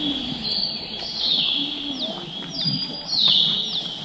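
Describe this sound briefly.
Birds calling in the morning forest.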